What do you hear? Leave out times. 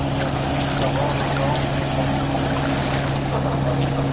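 Steady low mechanical hum, one pitch held throughout, over a faint outdoor wash of noise.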